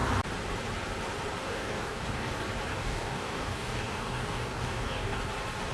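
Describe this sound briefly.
Steady street traffic noise with no distinct events.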